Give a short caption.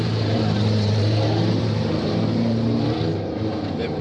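Demolition derby cars' engines revving hard.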